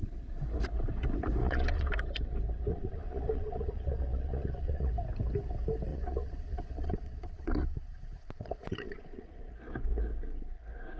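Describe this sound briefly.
Muffled underwater rumble and water movement picked up by a camera in its waterproof housing while a spearfisher swims with a speargun, with scattered sharp clicks and knocks.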